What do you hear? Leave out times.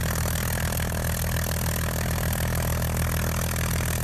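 Rolls-Royce Griffon V12 engine of a Spitfire FR XIV idling steadily, propeller turning, with an even, unchanging beat.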